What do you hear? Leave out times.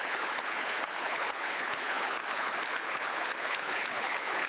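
A congregation applauding steadily, many people clapping at once in a large reverberant cathedral.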